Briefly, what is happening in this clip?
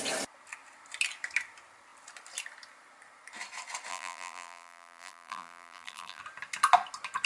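Kitchen sounds of cooking by hand.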